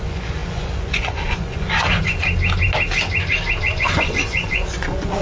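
A small bird chirping a quick run of short, evenly spaced high notes, about five a second, for a couple of seconds. Faint paper rustles of a book page being turned come in around it.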